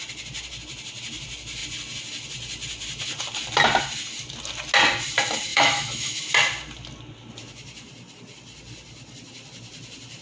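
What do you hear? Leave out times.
Round steel flour sieve rattling and knocking against a steel bowl as flour is shaken and tapped through it.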